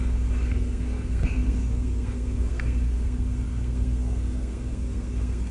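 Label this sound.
hum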